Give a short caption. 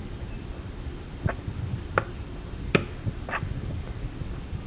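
Metal utensil stirring milk and shredded cheese in a plastic mixing bowl, with irregular light clicks and taps as it knocks against the bowl.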